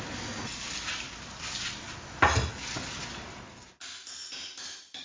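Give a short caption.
Rapid irregular knocks and scraping as a steel hand tool chips and pries at a rotten wooden bottom plate.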